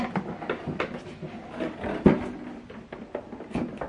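Irregular light clicks and knocks of an HDMI cable being handled and plugged into a port on the back of a TV, with one louder knock a little past halfway.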